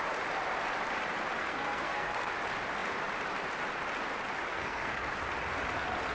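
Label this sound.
audience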